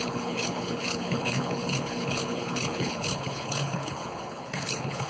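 Scissors cutting through satin fabric: a steady run of faint snips, about three a second, with one sharper click near the end.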